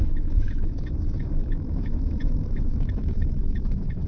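Camper van on the move: a steady low rumble of engine and road noise, with faint light clicks and rattles over it.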